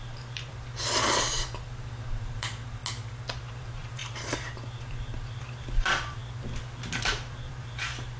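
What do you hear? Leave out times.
Eating sounds from a bowl of ramyeon.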